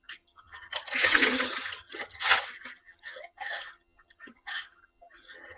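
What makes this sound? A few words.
bread chewing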